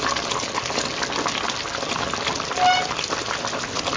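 Chicken curry boiling hard in a pot, a steady bubbling with dense small pops. A brief high-pitched tone sounds once, about three seconds in.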